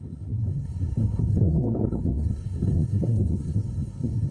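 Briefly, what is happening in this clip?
A short laugh.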